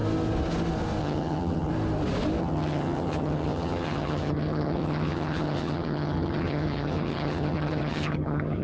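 Mini jet boat's engine running hard through rapids, its pitch stepping up and down as the throttle changes. Under it is the rush of whitewater and spray against the hull.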